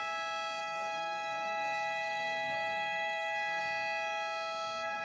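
Basketball arena scoreboard buzzer sounding one long, steady, unwavering blast of about five seconds that cuts off abruptly.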